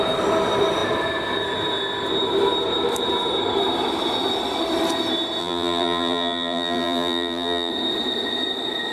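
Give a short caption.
Diesel-hauled passenger train passing, its running noise carrying long, steady, high-pitched wheel squeal.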